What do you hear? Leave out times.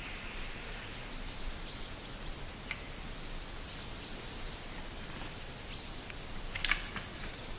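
Red deer stag rubbing its antlers against a sapling, with irregular knocks, clicks and scrapes of antler on wood. Short runs of high, repeated bird notes come now and then in the background.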